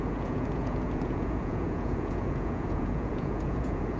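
Steady in-flight cabin noise of an airliner: a constant low rumble and rush of engine and airflow, heard from inside the cabin.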